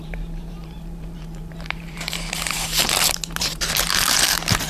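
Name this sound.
paper wrapper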